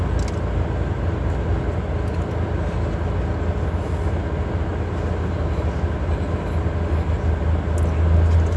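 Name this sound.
car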